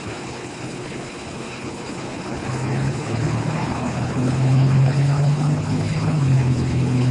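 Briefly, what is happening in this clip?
A motor vehicle's engine runs close by.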